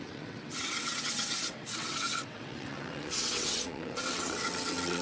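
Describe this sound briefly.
Compressed air from a workshop air hose blowing into a bare scooter engine's cylinder studs and crankcase.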